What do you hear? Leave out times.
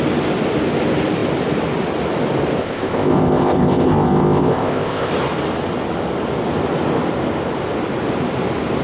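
Atlantic surf breaking and washing over rocky ledges: a steady rush of foaming water.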